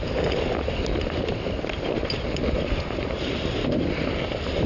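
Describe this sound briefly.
Footsteps and rustling in dry grass: irregular soft scuffs and ticks.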